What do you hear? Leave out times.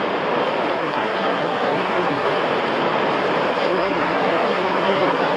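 Turbulent tidal-race water rushing and breaking in standing waves and boils, a steady continuous wash of whitewater.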